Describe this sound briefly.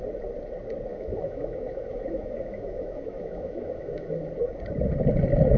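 Scuba diver breathing through a regulator, picked up underwater by a camera in its housing.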